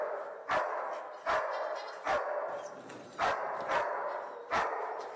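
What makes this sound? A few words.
dog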